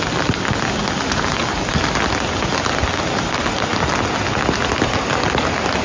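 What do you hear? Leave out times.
Steady rain falling, with many single drops ticking sharply close to the microphone.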